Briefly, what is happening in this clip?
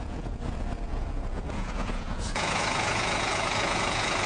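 Ford Ranger pickup driving, with engine and road noise heard from inside the cab.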